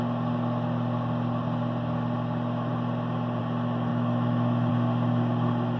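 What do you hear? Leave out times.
Microwave oven running, giving a steady low electrical hum.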